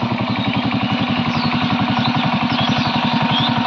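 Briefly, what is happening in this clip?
A small engine running steadily with a fast, even pulse.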